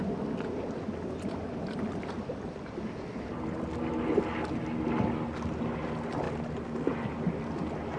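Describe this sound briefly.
Boat engines running at the quayside, with wind on the microphone.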